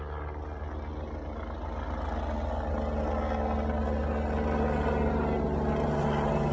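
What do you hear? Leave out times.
Leonardo helicopter in flight, its rotor and turbine engine making a steady low drone that grows gradually louder as it nears.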